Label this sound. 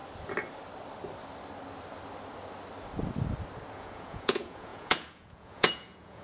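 hammer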